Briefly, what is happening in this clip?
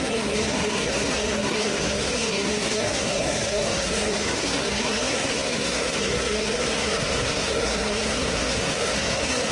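Airbus A380's four turbofan engines running at taxi power as the airliner taxis past: a loud, steady jet noise.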